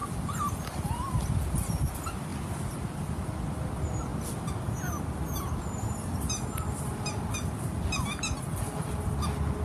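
Dalmatian puppies whining in short, high, bending squeaks, scattered through, over a steady low rumble.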